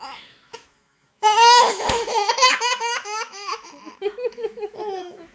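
Baby laughing: after a couple of short breaths, a long run of high-pitched giggles starts about a second in, loudest at first, then tapering off near the end.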